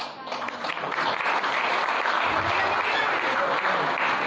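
Audience applauding: many hands clapping, building over the first second and then holding steady.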